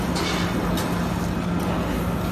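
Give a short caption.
Short-cycle melamine hot press line running, with a steady machine hum and noise.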